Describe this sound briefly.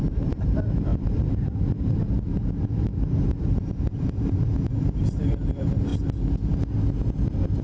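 Steady rumble of an airliner's engines and rushing air heard inside the passenger cabin, with a steady hum underneath, through the final approach and onto the runway.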